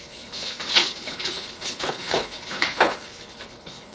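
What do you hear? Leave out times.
Irregular light clicks and rustles of hands handling computer parts and packaging around an open desktop PC case.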